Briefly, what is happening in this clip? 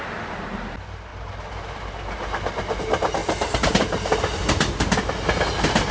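MBTA commuter rail train passing at speed.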